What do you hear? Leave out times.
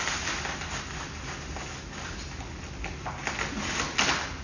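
Plastic cling wrap being peeled and pulled off a chilled cake roll, crinkling and rustling in irregular bursts.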